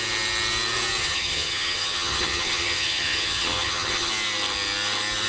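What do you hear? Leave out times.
Hitachi 125 mm angle grinder cutting through a thick steel bar. The motor's whine wavers in pitch as the disc is pressed in and eased off.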